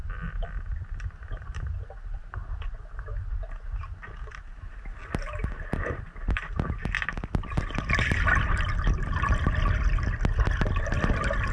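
Underwater sound picked up by a GoPro inside its waterproof housing: a steady low water rumble with bubbling and scattered small clicks. It grows louder about seven and a half seconds in, with one louder burst near the end.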